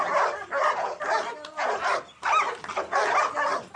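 Several dogs barking and yelping over one another, call after call without a real pause.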